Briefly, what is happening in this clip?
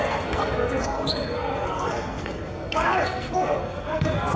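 Players and onlookers shouting and calling across a football match, with scattered thuds of the ball being kicked on a hard court.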